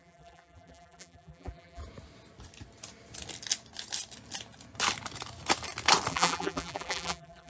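Foil wrapper of a Bowman Chrome baseball card pack being torn open and crinkled by hand, in a run of crackling rustles from about three seconds in until shortly before the end. A few faint clicks come before it.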